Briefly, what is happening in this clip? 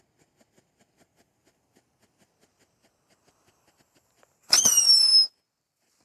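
Night Cat fountain firework: faint regular ticking.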